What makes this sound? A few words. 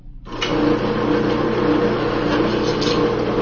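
drill press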